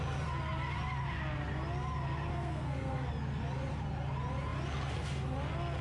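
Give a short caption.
Drift car sliding in circles: the engine is held at high revs that rise and fall over and over, under a continuous squeal of spinning tyres.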